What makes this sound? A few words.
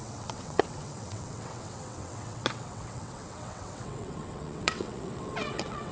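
softball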